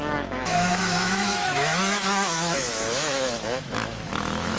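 Dirt bike engines revving, the pitch climbing and dropping again and again as the throttle is worked. The sound changes abruptly about half a second in and again near the end.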